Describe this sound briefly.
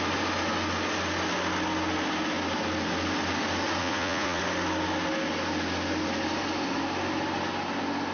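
Class 185 diesel multiple unit pulling away and accelerating past close by. Its underfloor diesel engines run loud, with a whine that rises slowly in pitch as it gathers speed.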